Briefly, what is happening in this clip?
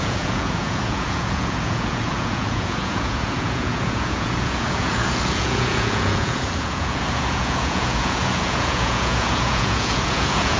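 Steady road traffic: cars driving past on a city street.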